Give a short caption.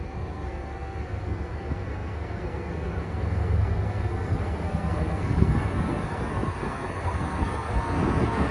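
EMD diesel locomotive hauling a commuter train approaching, its engine and wheel rumble growing steadily louder as it nears.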